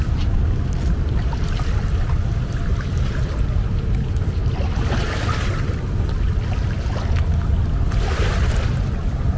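Wind buffeting the microphone over a steady low rumble, with two short swells of hiss about five and eight and a half seconds in.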